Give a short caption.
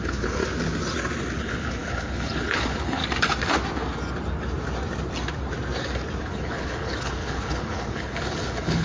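Outdoor city ambience: a steady low rumble with a few sharp clacks scattered through it.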